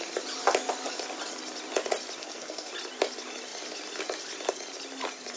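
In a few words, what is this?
football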